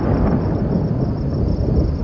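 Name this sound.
rumble, birds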